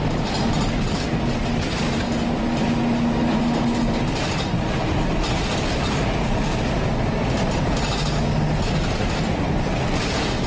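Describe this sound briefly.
Dennis Dart single-deck bus heard from inside the saloon while driving: its Cummins diesel engine and Allison automatic gearbox running under steady road noise.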